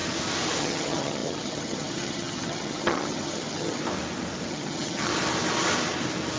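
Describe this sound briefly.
Pressure-washer spray hissing against a semi truck, the spray swelling and easing in stretches as the wand moves, over a steady low hum.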